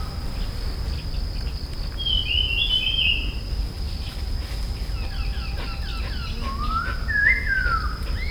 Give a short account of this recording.
Birds singing, in the woods, dog